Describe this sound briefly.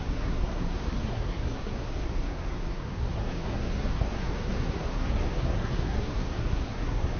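Brown noise from the SimplyNoise web generator playing as a steady, deep hiss, with its oscillation on, so the volume slowly swells and eases back.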